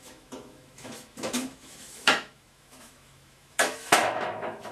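Steel dies and aluminum sheet being handled at a bead roller while the dies are turned around on their shafts: a string of sharp metal knocks and clanks, the loudest about two seconds in and about four seconds in, the last ringing briefly.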